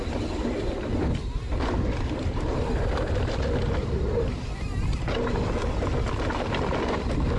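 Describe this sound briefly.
Mountain bike descending a dirt trail, heard from a camera mounted on the rider: wind buffeting the microphone over the rumble and rattle of the bike, with a couple of sharp knocks from bumps.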